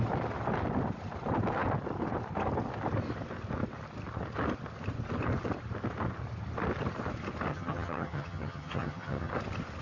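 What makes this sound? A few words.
wind noise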